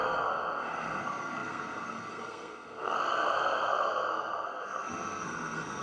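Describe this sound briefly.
A scuba diver breathing through a regulator underwater.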